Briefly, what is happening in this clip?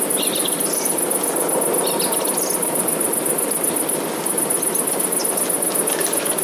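Insects chirping steadily in a high, fast pulse, cricket-like, with a few short bird chirps.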